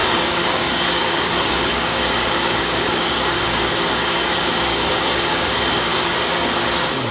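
Countertop blender motor running steadily at high speed, blending wheat with water into a batter, then winding down in pitch and stopping near the end.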